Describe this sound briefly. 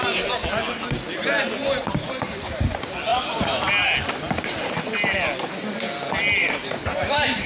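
Streetball game sounds: a basketball bouncing on the court amid players' and onlookers' voices and shouts.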